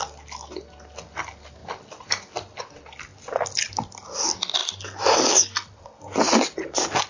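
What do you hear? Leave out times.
Close-miked chewing of a mouthful of cockle bibimbap: a quick, irregular run of small wet mouth clicks.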